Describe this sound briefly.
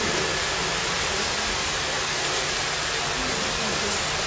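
Steady background noise with a low hum, with scuffs, rustles and knocks from bare feet and bodies on plastic sheeting as two men grapple.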